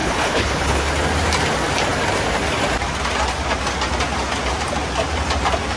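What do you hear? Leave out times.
Heavy rain falling steadily: a dense, even hiss with faint scattered drop sounds and a low rumble underneath.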